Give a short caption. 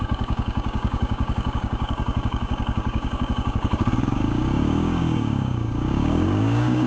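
Royal Enfield Himalayan Scram 411's single-cylinder engine running at the exhaust silencer, the throttle blipped several times so the revs rise and fall.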